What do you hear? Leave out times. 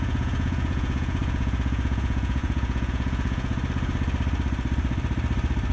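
Gasoline engine of a Woodland Mills HM126 portable bandsaw sawmill running steadily, with no change in speed.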